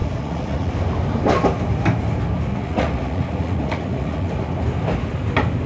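Kintetsu Nishi-Shigi Cable funicular car running uphill, heard from inside the car: a steady low rumble of the running gear, with sharp clacks about once a second from the wheels on the track, the loudest about a second in.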